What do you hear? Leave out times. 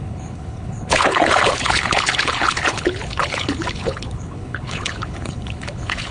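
Hooked fish splashing at the pond surface as it is hauled in on a fishing line.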